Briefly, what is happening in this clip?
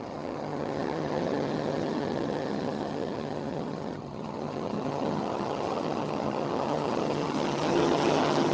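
Ocean surf breaking and washing in.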